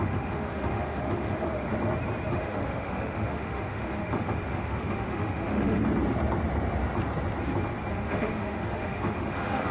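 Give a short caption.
Keikyu electric train running, heard from inside the front car: wheels knocking over rail joints and points as it nears a station.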